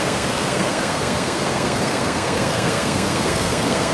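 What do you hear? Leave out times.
Ocean surf breaking over dark rocks in a rocky cove.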